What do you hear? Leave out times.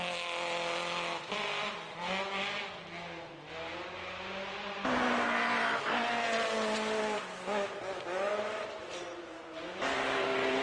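Rally cars at full throttle on a gravel stage, engines revving up and falling back again and again through gear changes as they pass.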